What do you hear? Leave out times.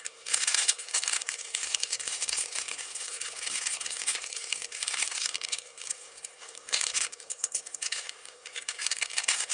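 Gold metallic foil wrapping paper crinkling and rustling in irregular bursts as it is folded and pressed around a gift box.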